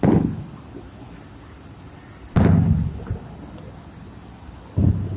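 Distant aerial fireworks bursting: three sharp booms about two and a half seconds apart, each trailing off in a low rolling echo, with a fourth boom starting at the very end.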